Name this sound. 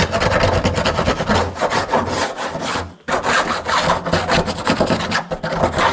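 reciprocating saw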